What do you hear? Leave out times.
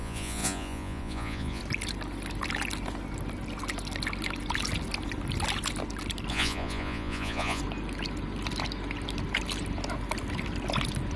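Raw chicken breast pieces being washed by hand in a bowl of water: steady sloshing and splashing with small wet clicks.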